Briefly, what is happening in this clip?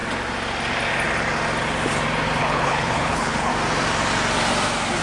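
Steady outdoor vehicle noise.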